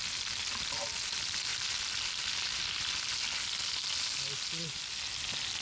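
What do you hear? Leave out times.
Conecuh smoked sausage links frying in a cast iron pan over a campfire: a steady hissing sizzle with fine crackling throughout.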